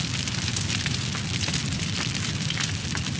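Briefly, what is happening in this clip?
Fire burning: a steady low rumble under frequent sharp crackles and pops, a couple of them louder than the rest.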